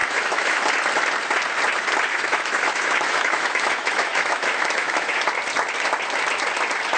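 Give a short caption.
Audience giving a sustained standing ovation, many people clapping steadily for the whole stretch.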